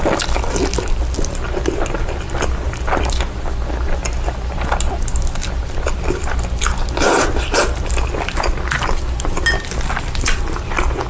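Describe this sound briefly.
Close-miked eating: chopsticked cold noodles slurped and chewed.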